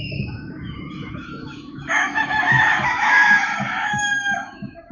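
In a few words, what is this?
rooster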